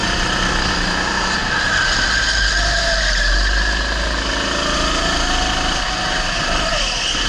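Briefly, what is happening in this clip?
Go-kart engine heard from the driver's seat under racing load, its pitch rising and falling again and again as the kart speeds up and slows through the laps, over a heavy low rumble.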